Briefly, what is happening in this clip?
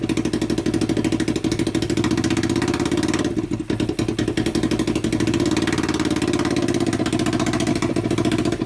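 Kawasaki EX500 (Ninja 500R) parallel-twin engine idling steadily as it warms up on its first start after the carburettors were reinstalled.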